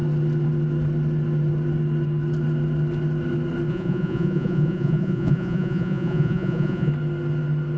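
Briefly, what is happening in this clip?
Steady cabin drone of a Boeing 737-900 taxiing, its jet engines at idle: a constant low hum with a few fainter steady tones above it.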